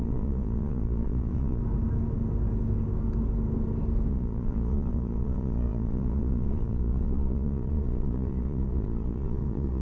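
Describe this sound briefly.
A vehicle driving at a steady speed: a constant engine drone over low road rumble, unchanging throughout.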